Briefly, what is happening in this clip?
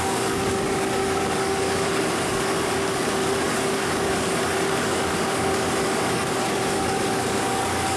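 Kohler 60RZG standby generator's GM 5.7-litre V8 gas engine running steadily at its rated 1800 rpm, with the alternator turning.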